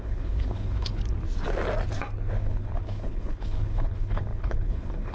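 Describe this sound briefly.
Close-miked eating of a soft pink cream-filled mochi dessert: wet mouth clicks and smacks, squishy bites and chewing.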